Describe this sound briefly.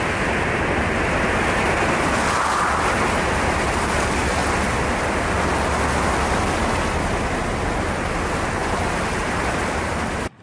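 Steady rushing noise of wind and a moving car.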